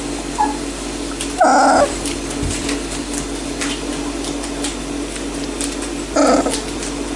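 Four-week-old whippet puppy giving two short, high barks, about five seconds apart.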